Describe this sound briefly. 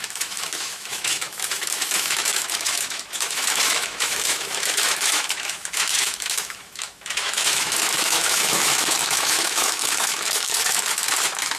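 Bubble wrap and sheets of wrapping paper crinkling as they are handled and folded around small objects by hand. It comes in three long stretches of loud crinkling with quieter rustling between.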